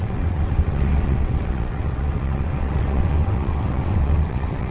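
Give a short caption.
Car driving, heard from inside the cabin.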